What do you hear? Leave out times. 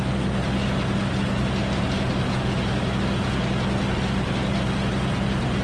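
Frick circular sawmill running steadily at speed, a constant low hum with no cut under way.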